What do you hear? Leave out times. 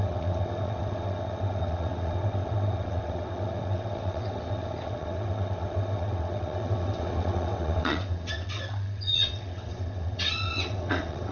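Electric potter's wheel running with a steady hum while a lump of wet terracotta clay is pressed open on the spinning wheel head.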